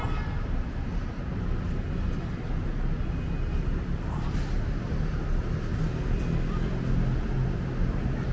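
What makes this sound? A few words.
traffic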